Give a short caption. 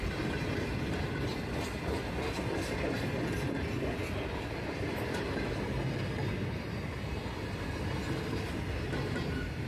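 Freight train wagons rolling past at close range, a steady rumble of wheels on rail with a clickety-clack of wheels over rail joints.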